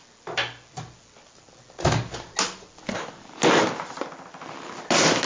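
Items being handled and set down on a table by hand: a series of knocks and thuds, the loudest about three and a half seconds in and another cluster near the end.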